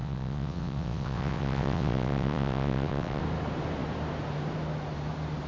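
Surf washing on a sandy beach, an even rushing hiss, under a steady low hum.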